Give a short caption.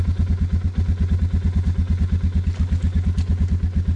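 Suzuki DR650's single-cylinder four-stroke engine idling with a steady putter.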